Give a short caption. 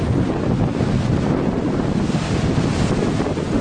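Strong gusting storm wind with heavy wind buffeting on the microphone and trees rushing in the gusts.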